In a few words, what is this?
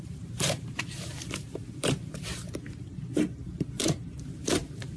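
slime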